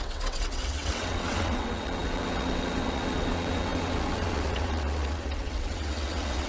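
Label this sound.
van engine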